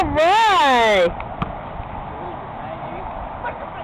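A loud shout close to the microphone, just over a second long, its pitch wavering and then sliding down; it is clipped. After it there is a low outdoor background with a couple of faint knocks.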